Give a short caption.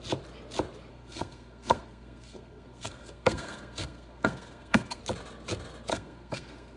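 Kitchen knife chopping fresh spinach on a wooden cutting board.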